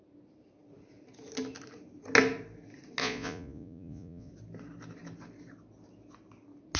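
Handling noise from a string light's plastic remote and controller box on a table: a few sharp clicks and knocks. The loudest comes about two seconds in, and another comes near the end.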